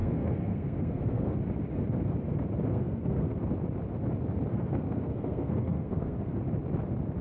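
Steady wind rushing over the microphone aboard a fast-moving speedboat, mixed with the noise of the boat running over the water.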